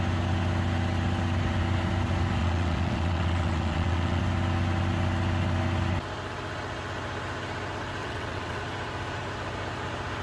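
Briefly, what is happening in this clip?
KiHa 183 diesel railcar's engines running steadily.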